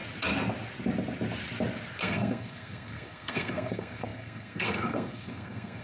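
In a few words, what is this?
wok stirring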